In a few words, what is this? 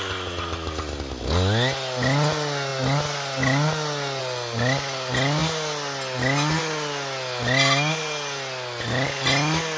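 brushcutter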